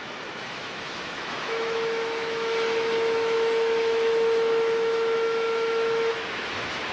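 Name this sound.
horn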